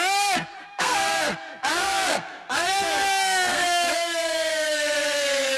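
A man's voice shouting commentary: a few short shouted calls, then one long drawn-out call from about three seconds in, held and slowly falling in pitch.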